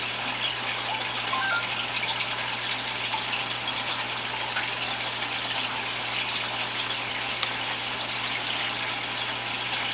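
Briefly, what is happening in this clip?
Aquarium filter running: a steady trickle of water with a constant low pump hum.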